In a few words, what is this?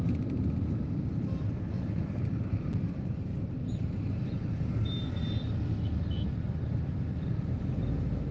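traffic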